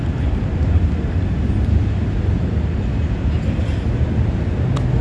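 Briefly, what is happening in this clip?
Steady low outdoor rumble of background noise, with a faint tap or two.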